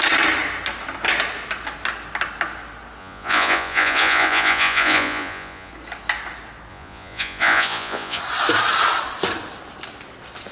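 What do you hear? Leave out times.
Metal parts of a BMX bike clicking and clattering as it is put together by hand: wheels and fork handled and fitted.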